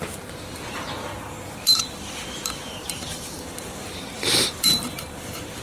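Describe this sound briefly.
Screwdriver working the wire retaining clip out of the dust-seal cover on a Suzuki DR650 fork leg: scattered sharp metal clinks and ticks, some with a brief ring.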